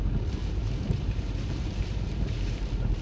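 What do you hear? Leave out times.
Heavy rain falling on a van's roof, heard from inside while driving, over a steady low rumble of road and engine noise.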